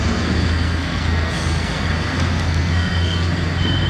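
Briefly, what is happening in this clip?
Heavy diesel machinery working, with a steady engine drone.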